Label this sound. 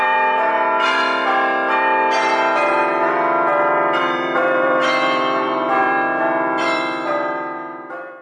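church bell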